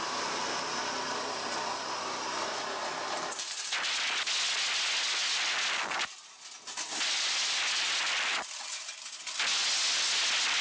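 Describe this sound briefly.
Small electric corn sheller running.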